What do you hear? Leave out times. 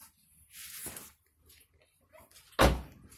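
Scattered rustling and shuffling of someone moving around a car with its doors open.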